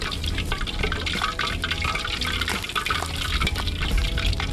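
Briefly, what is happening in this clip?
Hot cooking oil ladled over a pork hock in a wok of deep-frying oil, pouring and sizzling, with many small crackles as it streams back into the wok.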